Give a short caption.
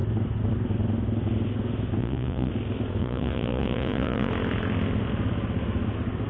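Motorcycle engine running on the move, heard from the riding bike itself, its note rising and falling a little through the bends over steady riding noise.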